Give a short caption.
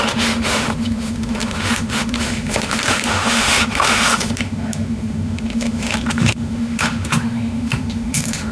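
Keyboard packaging being handled: foam and plastic wrap rustling and crinkling, with scattered taps and knocks against the box, over a steady low hum.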